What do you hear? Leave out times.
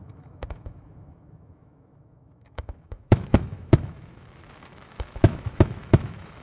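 Aerial fireworks shells bursting.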